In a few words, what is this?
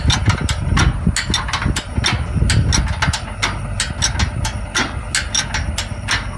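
tractor engine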